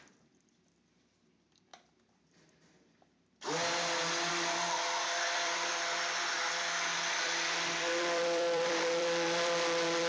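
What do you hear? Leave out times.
A few knocks.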